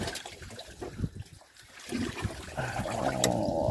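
Water splashing and trickling around a small wooden fishing boat, with scattered knocks.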